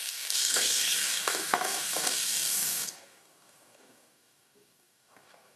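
Kitchen tap running into a sink during cleaning up, with a few small clicks and knocks, turned off abruptly about three seconds in.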